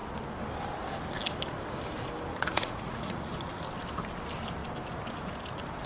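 Two French Bulldog puppies chewing and tearing at a whole raw chicken, with a few sharp crunches of bone, the loudest about two and a half seconds in, over a steady background hiss.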